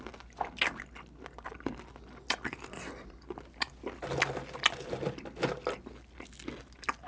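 Close-miked crunching and chewing of crispy deep-fried chicken skin, a run of irregular sharp crunches as the mouthful is bitten and chewed.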